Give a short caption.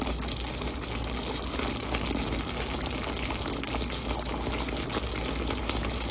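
The juices released by a whole chicken boiling in a steel wok over high heat, a steady, even noise as the liquid cooks off.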